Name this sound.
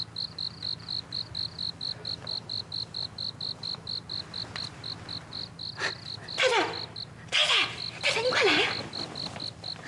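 cricket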